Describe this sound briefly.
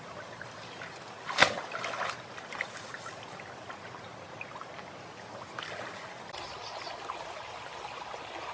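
Steady rush of water in a shallow muddy stream.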